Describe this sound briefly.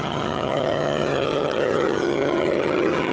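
Electric motors and gearboxes of radio-controlled scale crawlers whining as they crawl, the pitch rising and falling with the throttle.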